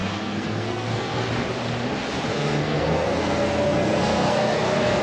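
Suzuki outboard motor driving the boat at speed, its pitch climbing a little about halfway through and then holding steady, over the rush of wind and water.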